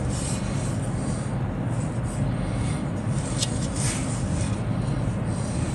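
Plastic model-kit sprues handled in the fingers: faint, scattered rubbing and scraping of plastic, with a light click a little past halfway through, over a steady low hum.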